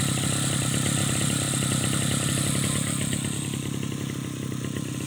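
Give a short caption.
Mitsubishi TU43 brush cutter's small two-stroke engine idling steadily, freshly rebuilt with a new cylinder block and piston. Its note is rough and tapping, a quick 'tak tak tak'.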